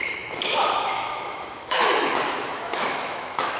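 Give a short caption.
Badminton rackets hitting a shuttlecock in a doubles rally.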